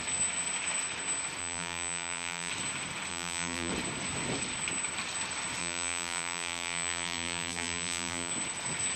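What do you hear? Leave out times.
Ballast train's plough wagon dragging its blade through freshly dropped ballast as the train rolls slowly past: a steady scraping, grinding rumble of stone and wheels.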